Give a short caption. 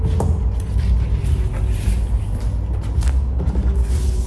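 Steady low room hum with scattered light knocks and rustles of handling and movement.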